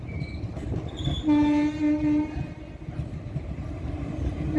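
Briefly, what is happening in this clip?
Train horns.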